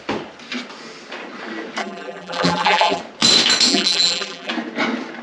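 Tremec TKX transmission being worked by hand into a small-block Chevy's bell housing: scattered metal clicks and clunks, with one loud metallic clash and scrape about three and a half seconds in that rings with a high tone for about a second.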